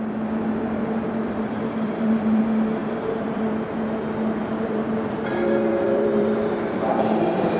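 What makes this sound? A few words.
train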